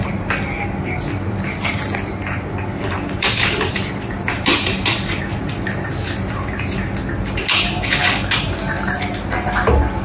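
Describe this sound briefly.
Young monkeys sipping juice from small glass cups.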